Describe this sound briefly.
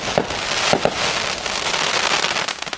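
Fireworks: a shell bursting into crackling stars, with a dense hiss of crackle and several sharp pops.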